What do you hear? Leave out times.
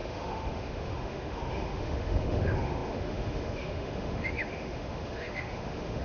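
Bush ambience.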